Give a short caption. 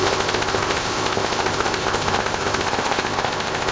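Large truck driving, its engine running steadily under a fast, dense rattle of loose straps slapping against the truck.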